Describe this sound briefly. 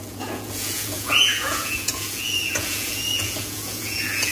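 Flat metal spatula stirring and scraping cauliflower and potato pieces in a metal kadai, with many sharp clicks of metal on metal over the sizzle of the vegetables frying in oil.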